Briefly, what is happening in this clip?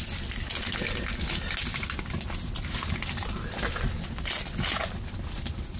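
Wood campfire crackling with many irregular sharp pops, along with small handling sounds of a metal camping mug and a paper sachet.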